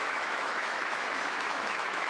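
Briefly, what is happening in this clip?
Audience applauding.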